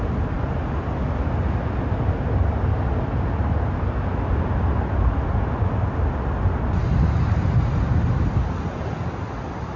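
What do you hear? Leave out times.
Steady rumble of road traffic on the Verrazano-Narrows Bridge deck overhead.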